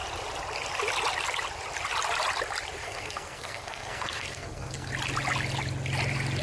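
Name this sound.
waves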